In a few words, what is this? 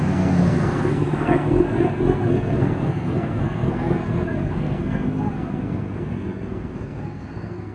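motorcycle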